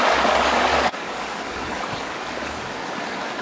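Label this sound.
stream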